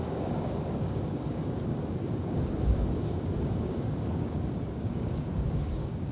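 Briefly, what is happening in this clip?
A low, rumbling noise like wind.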